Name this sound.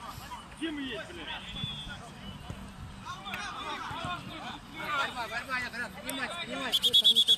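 whistle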